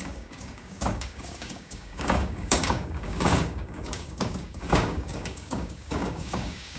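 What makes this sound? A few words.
sliding window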